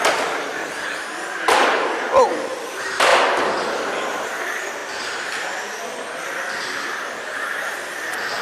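Electric RC on-road race cars running on an indoor track: a steady whine of motors and tyres, broken by several sharp knocks, the loudest about one and a half and three seconds in, and a short falling tone in between.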